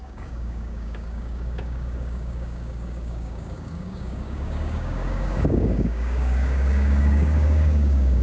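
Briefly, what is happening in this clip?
An Isuzu Elf minibus driving along a rough village road, heard from its roof.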